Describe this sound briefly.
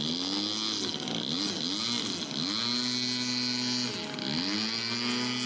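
A radio-controlled aerobatic airplane's engine and propeller, in flight. Its pitch rises and falls over and over as the throttle changes through the manoeuvres.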